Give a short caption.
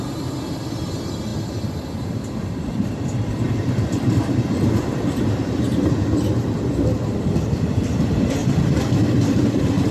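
Italian regional push-pull train of MD coaches, with an E.464 electric locomotive pushing at the rear, rolling past at close range. Its wheels rumble and click over the rail joints, and the rumble grows steadily louder as the train gathers speed and the locomotive draws near.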